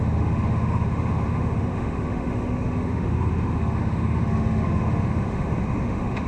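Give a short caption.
Touring motorcycle's engine running on a twisty road, heard from the rider's seat with wind rush.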